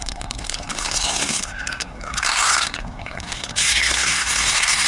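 Water sloshing and splashing as an opened freshwater pearl mussel shell is rinsed by hand in shallow pond water, coming in bursts, the loudest about halfway through and from about four seconds on.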